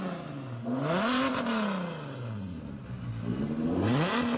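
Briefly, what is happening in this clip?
A small hatchback's engine revving through a modified exhaust: a low idle, one quick blip.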